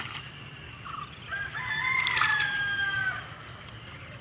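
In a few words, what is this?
rooster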